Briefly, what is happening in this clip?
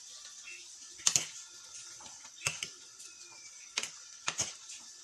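Pot of pork sinigang broth simmering on a gas stove.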